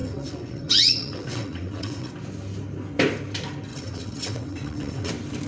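A caged finch gives one short, bright chirp about a second in, over a steady low hum. A sharp knock comes just past three seconds, with fainter light clicks around it.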